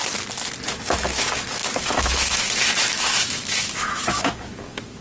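Clear plastic shrink-wrap crinkling and crackling as it is pulled off a cardboard booster box and crumpled by hand, with many sharp crackles. It stops about four and a half seconds in.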